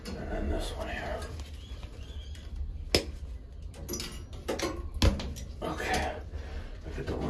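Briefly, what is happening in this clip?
Hand work on thin electrical wires: a wire-stripping tool clicking and snipping, and wires rustling as they are bent and twisted together, with a few sharp clicks.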